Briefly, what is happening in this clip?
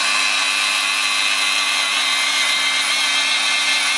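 LST600B hand-held plastic extrusion welder running steadily under load, its motor whining over the hiss of its hot-air blower, while it lays a bead of molten HDPE along the edge of a liner patch.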